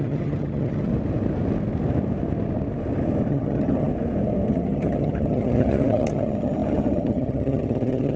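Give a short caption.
A vehicle's engine and road noise while driving.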